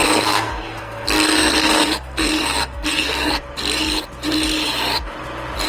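Wood lathe spinning a small wooden blank while a gouge cuts it round: the cutting edge makes a rough scraping hiss in a series of short passes with brief breaks between them, over a steady low hum.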